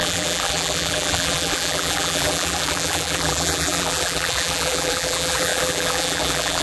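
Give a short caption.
Handheld angle grinder running under load, its abrasive wheel grinding the steel of a file-made knife blade and throwing sparks. It makes a steady gritty rush under a motor whine that wavers slightly in pitch.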